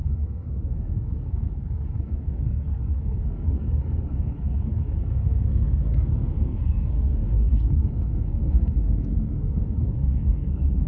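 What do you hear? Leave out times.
Low, steady rumble of a car's engine and tyres heard from inside the moving car.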